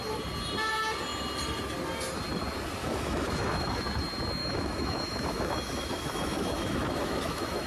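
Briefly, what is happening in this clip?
Road and wind noise from riding a scooter in heavy highway traffic, with vehicle horns honking several times.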